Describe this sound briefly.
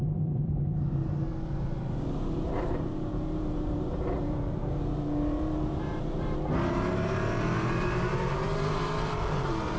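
C6 Corvette V8 with aftermarket headers and intake, heard from inside the cabin.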